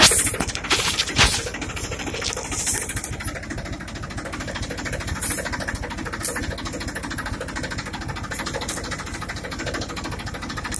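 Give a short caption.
Tractor engine running low.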